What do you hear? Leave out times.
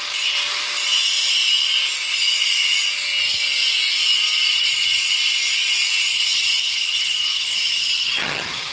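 Handheld angle grinder grinding a steel frame.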